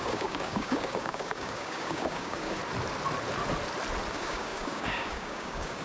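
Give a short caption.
Fast, shallow creek water rushing around a loaded canoe as it runs a riffle, with paddle strokes in the water.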